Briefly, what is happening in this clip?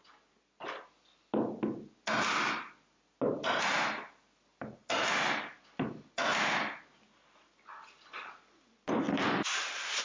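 Hand rubbing on a plywood board with a small white pad.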